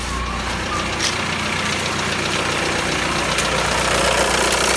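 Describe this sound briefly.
Ford Galaxy's 1.9 TDI (AHU) four-cylinder turbodiesel engine running.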